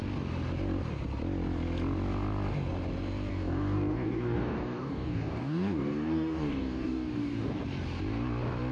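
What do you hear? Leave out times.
Motocross bike engine heard from on board, revving up and falling back again and again as the throttle is opened and closed around the track.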